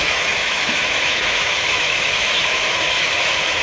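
Chicken frying in a pot with onions and ginger-garlic paste: a steady sizzle.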